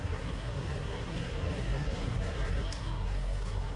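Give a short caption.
Hand whisk beating thick semolina batter in a glass bowl: a steady stirring and scraping with light clicks of the wire against the glass, over a low rumble.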